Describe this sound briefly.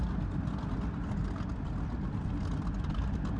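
Offshore powerboat engines rumbling at idle speed, a deep, steady exhaust rumble, starting with a Cigarette 38 Top Gun crawling through the marina.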